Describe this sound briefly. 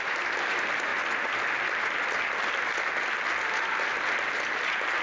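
Theatre audience applauding steadily at the curtain call after a ballet act: dense, even clapping of many hands.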